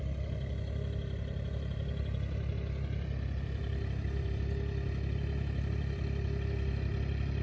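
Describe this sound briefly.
Iseki 240 compact tractor's diesel engine running steadily under load as it pulls a four-row plough through the soil, growing gradually louder as it approaches.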